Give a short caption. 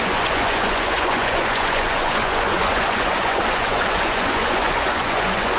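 Small creek running: a steady, even rush of flowing water.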